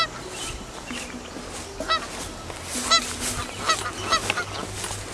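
A bird giving several short, honk-like calls, irregularly spaced, with a faint low hum beneath.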